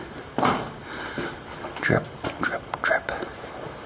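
Irregular footsteps scuffing and crunching on a rocky cave floor, a dozen or so short, uneven steps.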